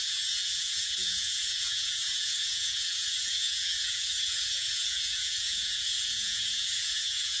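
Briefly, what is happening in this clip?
A steady, high-pitched hiss that does not change or break.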